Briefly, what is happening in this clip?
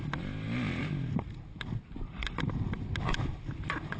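Dirt bike engine running at low revs with a brief rise and fall in pitch, among repeated sharp knocks and scrapes as the stuck bike is handled on the slope.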